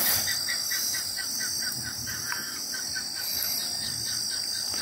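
Insects droning steadily at a high pitch, with a quick, regular chirping of about four to five notes a second.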